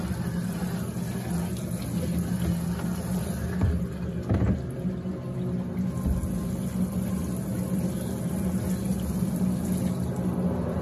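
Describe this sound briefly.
Water pouring from a plastic watering can's sprinkler rose into the steel tub of a top-load washing machine, splashing steadily, with a low steady hum underneath. A few knocks come through it.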